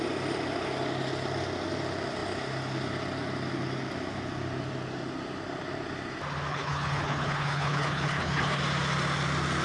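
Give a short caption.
British Army Warrior tracked infantry fighting vehicle on the move, its V8 diesel engine running steadily under a dense rattle from the tracks on tarmac.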